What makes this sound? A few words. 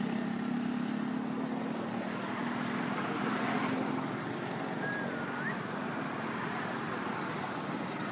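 vehicle engine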